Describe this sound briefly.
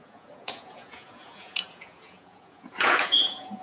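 Metal surgical instruments clicking and clinking as they are handled. There are a couple of sharp single clicks.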